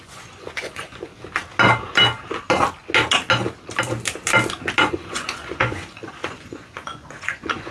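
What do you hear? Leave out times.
Close-up eating sounds: chewing and smacking mouthfuls of raw squid sashimi and rice, with chopsticks and a spoon clicking and scraping against bowls.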